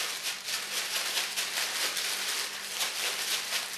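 Barely moist sand and milkweed seeds shaken and worked by hand inside a sealed zip-top plastic bag: a steady stream of fine rattling and plastic crinkling.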